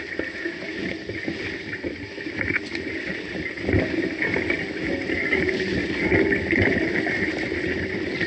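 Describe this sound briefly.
Mountain bike riding a bumpy dirt singletrack, heard through a handlebar-mounted camera: steady rattle and rumble of the bike and mount, with scattered knocks from bumps in the trail.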